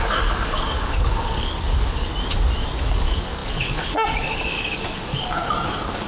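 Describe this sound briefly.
Trumpeter swans honking.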